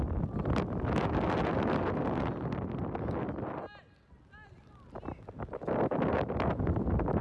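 Wind buffeting the microphone, loud and gusty. It drops away for about a second halfway through, then returns.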